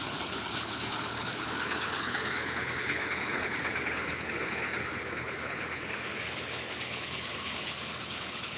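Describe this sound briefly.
Tractor engine running steadily under a loud mechanical clatter from its mounted wheat reaper.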